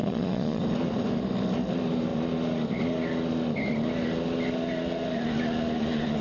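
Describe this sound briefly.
Aixro XR50 single-rotor Wankel kart engine running hard at close range, its pitch dropping and climbing again several times as the revs fall and rise through the corners.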